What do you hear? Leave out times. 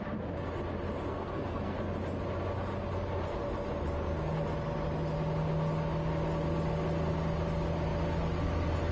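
Heavy semi-truck's diesel engine running hard at highway speed: a deep, steady drone. It drops and jumps in loudness abruptly several times, as if the sound cuts between shots closer to and farther from the truck.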